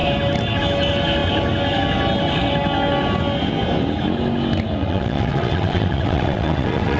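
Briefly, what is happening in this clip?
Many motorcycle engines running in a slow procession amid a shouting crowd, with long held horn blasts and tooting over the din.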